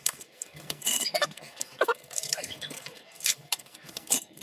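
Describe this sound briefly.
Metal clanks, clicks and rattles of a floor jack and steel jack stands being positioned and adjusted under a car.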